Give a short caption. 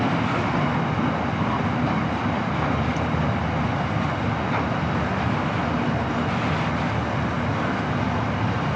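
Container wagons of a freight train rolling past, a steady noise of steel wheels on the rails.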